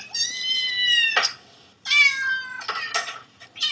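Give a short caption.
Cats and kittens meowing over and over, a long run of high, rising-and-falling calls one after another with short gaps.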